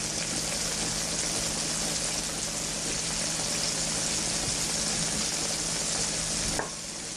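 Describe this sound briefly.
Flour-dredged cube steak frying in hot grease in a cast-iron skillet.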